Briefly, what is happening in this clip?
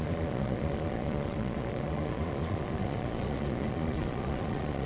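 Scania OmniCity city bus heard from inside the cabin: its Scania DC9 five-cylinder diesel engine and ZF 4HP 502 automatic gearbox run steadily.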